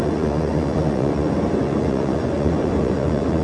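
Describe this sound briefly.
Steady cabin drone of an Embraer ERJ-145 regional jet: the rumble of its two rear-mounted Rolls-Royce AE 3007 turbofans and the airflow, with a faint high whine above it.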